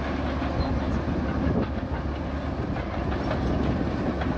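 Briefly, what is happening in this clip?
Zoomlion ZD160S-3 crawler bulldozer working: its diesel engine runs steadily under a scattered clatter from its steel tracks.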